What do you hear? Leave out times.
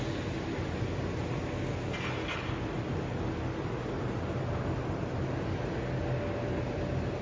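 Hot rolling mill running as a red-hot steel bar passes through the roll stands.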